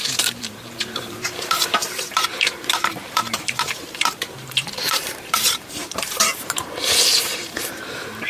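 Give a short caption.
Metal spoon clinking and scraping against a stainless steel plate of rice and curry while eating, in many short, irregular clicks.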